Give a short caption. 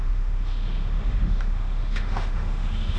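Birds chirping now and then over a steady low rumble, with a few short clicks.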